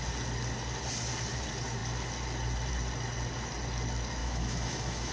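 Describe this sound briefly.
Honey and melted butter simmering in a frying pan while being stirred, over a steady low hum.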